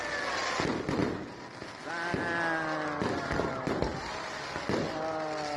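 Aerial fireworks shells bursting overhead, a rapid run of bangs and crackling. Three long, slightly falling tones of about a second each sound over the bangs.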